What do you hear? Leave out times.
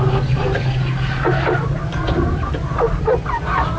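Small flock of fancy bantam hens and roosters clucking.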